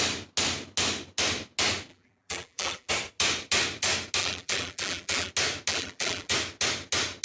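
Steel hammer rapidly striking a chisel held against a rusty leaf spring from a Land Rover Series 2, clamped in a vise, to get the spring apart: clanging metal-on-metal blows about three to four a second, with a brief pause a little over one and a half seconds in before the strikes resume slightly faster.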